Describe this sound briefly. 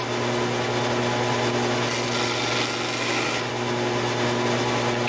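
Electric bench disc sander running with a steady hum, its abrasive disc grinding down the edge of a carbon fiber heel guard blank. The grinding swells and eases as the part is pressed against the disc and moved.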